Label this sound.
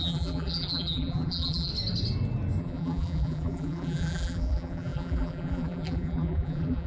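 bird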